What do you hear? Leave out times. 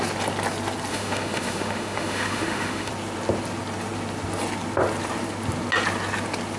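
Almond and sugar syrup topping simmering in a pot while a spoon stirs it.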